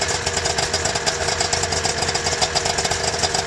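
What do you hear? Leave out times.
Two-stroke snowmobile engine.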